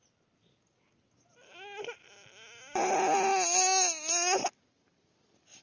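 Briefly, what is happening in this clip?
A toddler crying: soft whimpers.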